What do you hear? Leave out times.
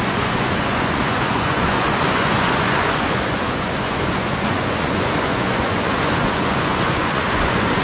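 Ocean surf breaking against a rocky shoreline and washing back, a steady rush of water that swells a few times.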